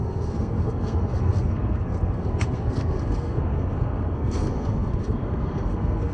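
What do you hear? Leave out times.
Steady low rumble with a few sharp clicks and knocks.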